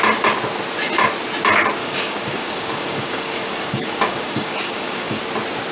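Dry-erase marker squeaking and scratching on a whiteboard in short strokes while letters are written. The strokes are most distinct in the first two seconds, then only faint ticks.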